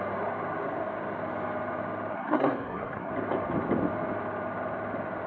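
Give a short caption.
Komatsu hydraulic excavator's diesel engine running steadily as the machine swings and dumps a bucket of soil into a dump truck.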